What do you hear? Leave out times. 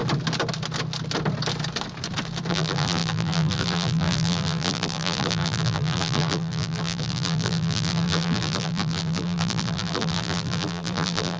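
Hailstones pelting the car's roof and windshield in a dense, unbroken clatter, heard from inside the moving car. A steady low hum of the car runs underneath.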